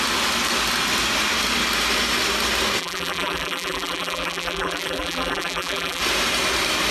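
First-generation Xiaomi Mi robot vacuum running as it cleans, giving a steady, even whirr from its suction fan and brushes.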